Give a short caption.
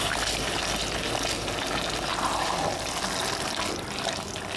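Wooden spoon stirring a thick, wet tomato chili of beans and corn in an enamelled pot: a steady wet stirring noise with many small irregular clicks of the spoon against the pot.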